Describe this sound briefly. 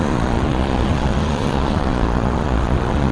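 City road traffic: one vehicle passes close by.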